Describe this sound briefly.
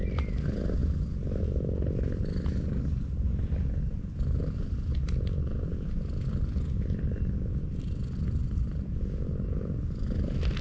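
Tortoiseshell cat purring steadily while being stroked.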